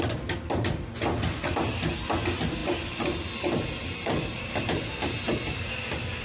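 Hammers striking on a timber roof frame: sharp, irregular knocks, often one or two a second, over a steady hiss. The blows come from carpenters driving kasugai (iron cramps) to fix the roof struts to the purlins.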